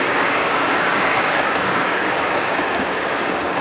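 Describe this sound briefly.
OO gauge model train running along the layout track: a steady rumble of wheels on rail and motor, slowly fading as it moves away.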